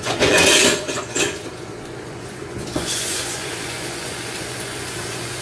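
Kitchen handling noise: a loud clattering bump about half a second in, like cookware being moved, with a smaller knock just after. A faint steady hiss starts about two and a half seconds in.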